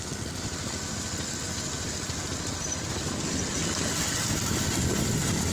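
Motorcycle running at riding speed along a road, with a rough low rumble that grows louder near the end.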